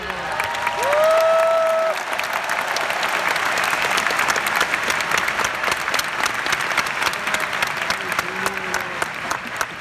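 Large arena crowd applauding and cheering, a dense patter of many hands clapping. About a second in, one long held call rises and then stays on one pitch for about a second.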